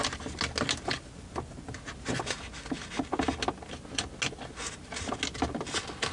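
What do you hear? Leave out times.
Irregular small plastic clicks and taps as a shift-boot trim frame is handled and worked into a car's centre console, with a few sharper clicks standing out.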